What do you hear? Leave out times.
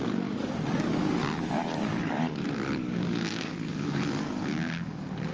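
Several off-road dirt bike engines revving up and down at low speed, the pitch rising and falling repeatedly as the riders work their throttles over an obstacle.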